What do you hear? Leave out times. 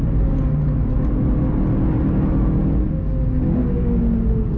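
VW Golf GTI TCR's turbocharged four-cylinder engine under track driving.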